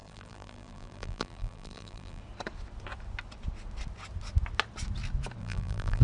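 Gear being handled in a car trunk: scattered clicks, rattles and knocks as items are picked up and moved, with a couple of dull thumps about four and a half and six seconds in.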